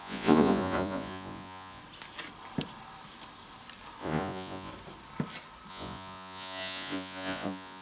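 A cat shifting at a wooden window sill. A few light knocks and clicks and a rustle of torn shoji paper are heard, with the loudest thump about half a second in.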